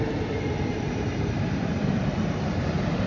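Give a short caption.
ETR 425 'Jazz' electric multiple unit (Alstom Coradia Meridian) rolling past, with a continuous rumble of wheels on the rails and several steady whining tones.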